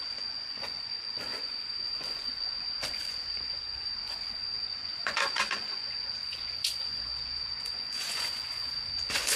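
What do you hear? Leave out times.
A steady, high insect drone.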